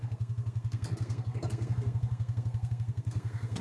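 ATV engine running steadily as it tows a small trailer, a low, rapid, even pulsing.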